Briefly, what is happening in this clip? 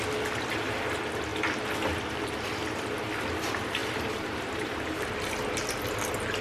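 Tomato and chicken gravy bubbling in a kadai over a gas flame with a steady hiss, while a ladle stirs it and clicks against the pan a couple of times.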